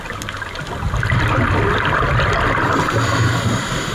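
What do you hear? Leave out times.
Scuba diver breathing through a regulator, heard underwater: three rounds of exhaled bubbles rumbling and gurgling, each ending with a short hiss of the next breath.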